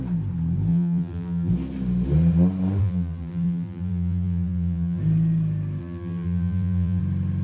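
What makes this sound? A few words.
car engine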